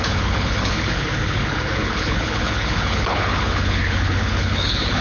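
Rear-loader garbage truck's engine idling steadily under the patter of rain, with one sharp clank about three seconds in as rubbish is thrown into the hopper.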